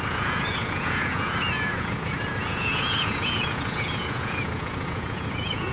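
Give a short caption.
A large flock of birds calling at a feeding ground, many short rising and falling calls overlapping without a break, with a farm tractor's engine running low and steady underneath.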